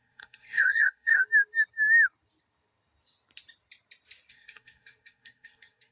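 A person whistling a short phrase of wavering, looping notes, loud, lasting about a second and a half. About three and a half seconds in, a faint run of quick high chirps starts, about four a second.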